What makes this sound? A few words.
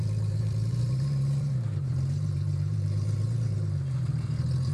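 car engine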